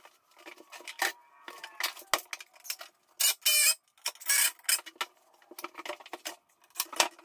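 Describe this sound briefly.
Wooden 2x4 wall framing being handled and knocked about on a plank floor: short, irregular bursts of clattering and scraping, broken by sudden silences.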